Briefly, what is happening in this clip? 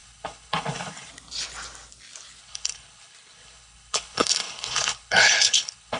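A mailer envelope being torn open and its contents handled: irregular tearing, rustling and crinkling.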